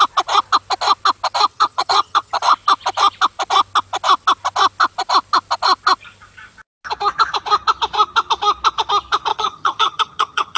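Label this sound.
chukar partridge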